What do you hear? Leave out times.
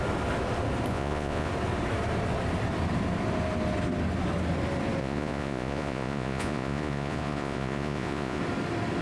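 Inside a rubber-tyred automated guideway train running on its concrete guideway: steady rolling and running noise.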